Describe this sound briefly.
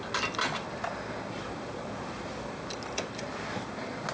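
Handling noise: irregular clicks, knocks and rustling as plastic equipment cases and power cables are moved about, coming in short bunches rather than as any steady machine sound.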